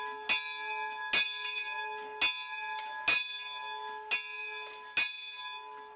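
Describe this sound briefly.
A single church bell tuned to A-flat (A♭4), rung steadily.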